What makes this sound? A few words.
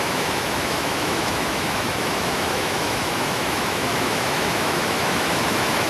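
river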